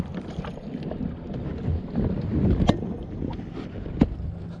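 Wind buffeting the microphone with handling rumble in an open boat, broken by two sharp knocks about three and four seconds in.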